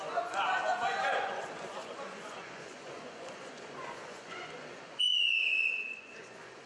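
A referee's whistle blows one sharp blast about four and a half seconds in, about a second long, its pitch dropping slightly; it is the loudest sound. Earlier, voices shout from around the mat.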